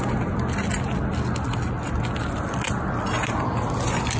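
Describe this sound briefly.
Flat pry bar scraping and prying under asphalt shingles, loosening them around a pipe jack's flashing, with scattered small clicks.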